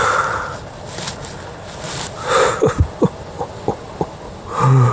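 Moss, roots and soil tearing and crackling as a thick-stemmed pine porcini (Boletus pinophilus) is pulled out of the forest floor, with a cluster of sharp snaps about three seconds in. A short hum of a man's voice comes near the end.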